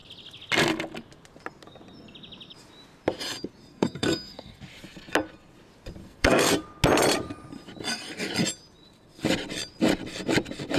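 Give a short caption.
Kitchen knife cutting garlic on a cutting board: a few separate cuts.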